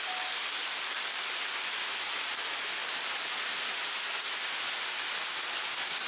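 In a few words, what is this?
rain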